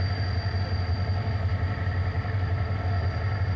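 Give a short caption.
Diesel-electric locomotive at the head of a passenger train pulling out, its engine running with a steady deep drone.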